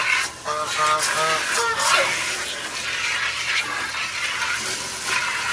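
Geese honking a few short times in the first two seconds, over the steady hiss of a garden hose running water into a container. The hiss carries on alone after the honks stop.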